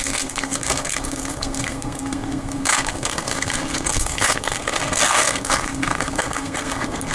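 Pokémon card pack packaging crinkling and tearing as the next pack is opened by hand, with scattered small clicks and two louder rustles about two and a half and five seconds in.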